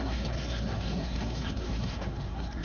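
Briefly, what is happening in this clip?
Komatsu D155AX-6 crawler dozer's six-cylinder diesel running as the machine travels, with its steel tracks clanking over gravel.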